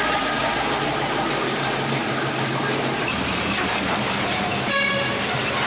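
Street traffic: a motor vehicle's engine running close by with a steady low hum under loud street noise, and a vehicle horn tooting once, briefly, about four and a half seconds in.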